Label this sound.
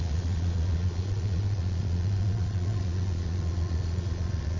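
locomotive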